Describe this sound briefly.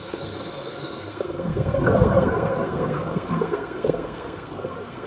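Scuba regulator breathing underwater, four breaths: each a short hiss of air drawn through the regulator.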